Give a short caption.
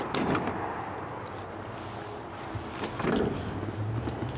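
A bunch of keys jangling on their ring as a key is fitted into a truck's dashboard ignition lock. There are a few short knocks.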